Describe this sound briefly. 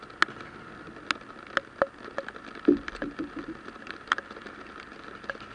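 Steady typhoon rain hissing down, with single drops striking the boat's deck close to the microphone as sharp, irregular ticks.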